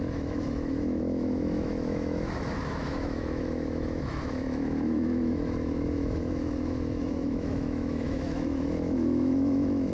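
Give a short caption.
KTM 350 XCF four-stroke single-cylinder dirt bike engine running under the rider, its pitch rising and falling with the throttle as it is ridden along a rough dirt trail.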